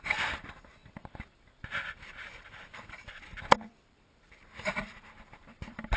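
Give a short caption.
Irregular scraping and scratching handling noise in several spells.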